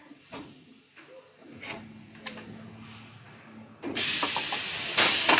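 Injection moulding machine cycling a flip-top cap mould: a low steady hum and a few sharp clicks as the mould opens, then a loud hiss of compressed air for about a second and a half near the end.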